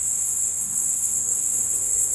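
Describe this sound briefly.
Steady, high-pitched chorus of insects shrilling without a break.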